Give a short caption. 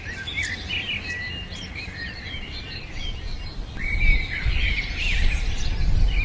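Birds chirping and singing.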